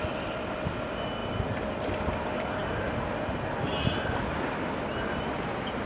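Open-air ambience from a moving shikara on the lake: a steady wash of noise with wind rumbling on the microphone. A few faint, brief high tones come through about a second in and again past the middle.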